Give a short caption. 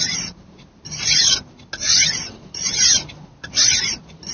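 Kai Shun Gold chef knife blade being pushed and pulled across the wet 300-grit side of a soft Kai combination whetstone.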